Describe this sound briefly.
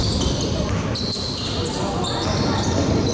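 Basketball game sounds in an echoing sports hall: the ball bouncing on the court, players' shoes squeaking on the floor, and players' voices calling out.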